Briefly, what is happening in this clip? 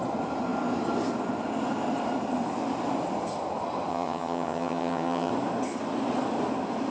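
Odakyu Line electric commuter train passing over a level crossing.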